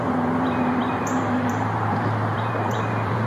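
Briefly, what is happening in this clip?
Small songbirds giving short, high, downward-slurred chip calls again and again at an uneven pace, scolding a perched red-shouldered hawk.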